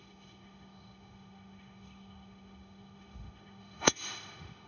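A driver striking a golf ball off the tee: one sharp crack near the end, with a brief ringing tail, by far the loudest sound. The ball is struck a little off the toe of the clubface.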